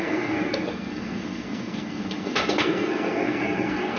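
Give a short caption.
Noodles being stir-fried in a wok: a metal spatula scraping and knocking against the wok over a steady rush of high-heat cooking noise.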